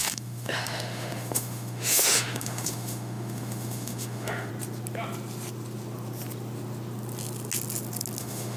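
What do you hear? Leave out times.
Sharp, scattered cracks and knocks of a phone being stamped on and struck against stone.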